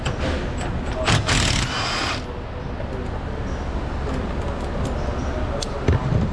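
Air ratchet running in two short hissing bursts, about a second in and again near the end, backing out the bolts that hold a fuel-tank shield to a pickup's frame. A steady low shop hum runs underneath.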